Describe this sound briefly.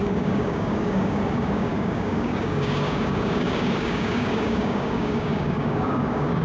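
A CP electric multiple unit approaching along the station tracks. Its running noise is steady.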